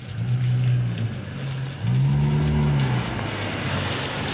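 Cars passing on a rain-wet street, engine hum swelling and fading twice and loudest from about two seconds in, with a tyre hiss building near the end. Steady rain falls on pavement underneath.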